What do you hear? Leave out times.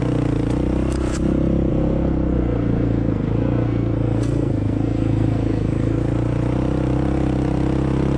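Off-road vehicle engine running at low trail speed.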